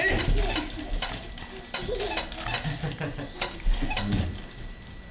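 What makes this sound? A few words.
pull toy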